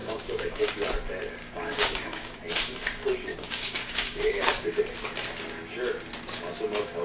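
Foil trading-card pack wrapper crinkling and tearing as it is pulled open and peeled off the cards, in a run of sharp crackles, loudest around two, two and a half and four and a half seconds in. Faint voices murmur underneath.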